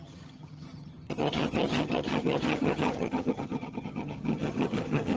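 A bar of surf wax rubbed briskly back and forth over a surfboard's deck: a rapid, scratchy rubbing that starts about a second in.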